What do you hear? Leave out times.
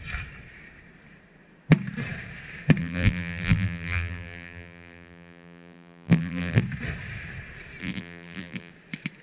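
Aerial fireworks going off.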